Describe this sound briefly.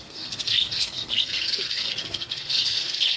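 A flock of budgerigars chattering and warbling together.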